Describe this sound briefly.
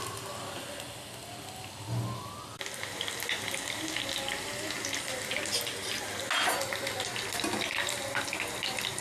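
Chicken pakoda in a gram-flour batter deep-frying in hot oil, a steady sizzle full of small crackling pops.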